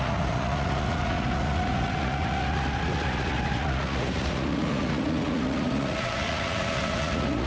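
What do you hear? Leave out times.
Quadcopter drone's electric motors and propellers whining in flight over a steady rush of wind noise.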